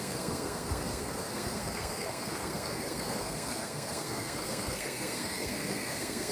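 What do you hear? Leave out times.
Small waterfall pouring into a rocky pool.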